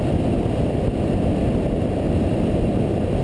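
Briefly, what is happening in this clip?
Steady, loud rush of wind buffeting a GoPro mounted on a flying FPV wing.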